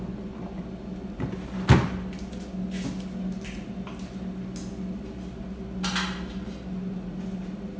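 A refrigerator door is pulled open, with one sharp knock about one and a half seconds in. A steady low hum runs underneath, and a few light clicks and a soft rustle follow.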